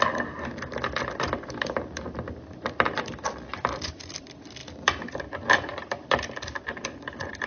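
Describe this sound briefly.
Small metal magnetic balls clicking and clattering against each other as they are pulled off a clump and snapped into a chain.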